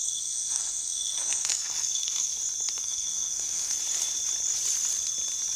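Steady chorus of night insects, a constant high-pitched trill, with a few faint steps through the undergrowth.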